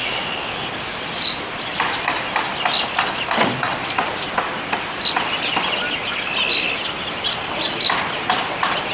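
Birds chirping, short high calls every second or two, over irregular sharp knocks from carpenters hammering in the distance.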